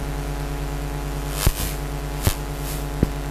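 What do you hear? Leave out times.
Steady electrical mains hum in a quiet room.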